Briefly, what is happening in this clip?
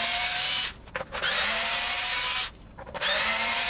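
Handheld power screwdriver backing out screws from a wooden speaker cabinet's rear panel.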